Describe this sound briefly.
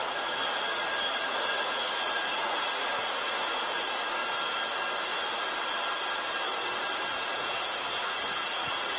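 Boeing 737-200's Pratt & Whitney JT8D jet engines running steadily at low power: a high whine over an even rushing hiss.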